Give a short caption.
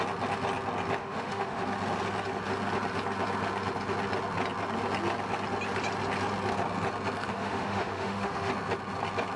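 Stainless-steel meat grinder running steadily with a motor hum, crackling and crunching as bell pepper is forced through its auger and plate with a wooden pusher.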